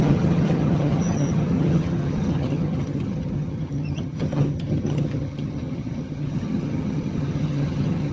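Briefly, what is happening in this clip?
Car engine and road noise heard from inside the cabin while driving, with the engine note rising and falling as the speed changes.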